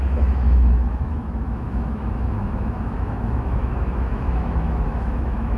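A steady low hum under faint, even background noise, with no distinct events.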